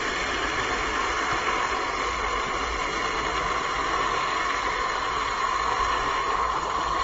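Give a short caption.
Scuba diver's exhaled air bubbling out of the regulator underwater.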